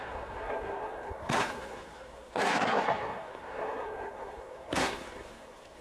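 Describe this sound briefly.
Hammer-Salut roman candle (Bombenrohr) firing five shots: each a sharp launch crack.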